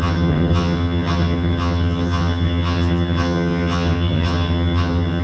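Clock ticking steadily, about two ticks a second, over a faint low hum.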